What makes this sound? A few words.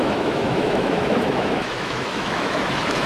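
stream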